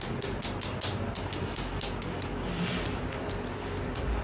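Fingertips quickly tapping on the skin of the face and neck, patting sprayed toner in: a rapid run of light, sharp taps, about five a second, that thins out to a few scattered taps after about two seconds.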